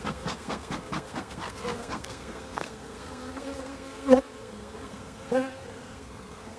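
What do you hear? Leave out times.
Honeybees buzzing in a steady hum around an open hive, with scattered sharp wooden knocks and clicks as the hive frames are handled.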